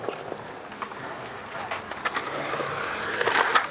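Skateboard wheels rolling on a concrete skatepark bowl, with scattered clacks of boards, louder as a skater rides past close by near the end. Background chatter from onlookers.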